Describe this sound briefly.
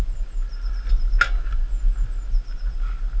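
Pit bike being handled along an overgrown woodland path: unsteady low rumble and handling noise.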